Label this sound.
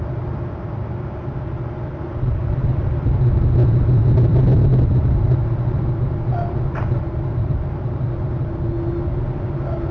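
rumble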